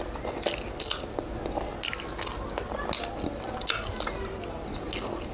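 Close-miked mouth sounds of a person eating boiled yam with owo stew: wet smacks and sharp clicks from chewing, coming irregularly about every half second.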